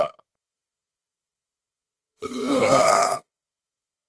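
A man burping twice: a short burp right at the start, then a longer, louder one lasting about a second midway through.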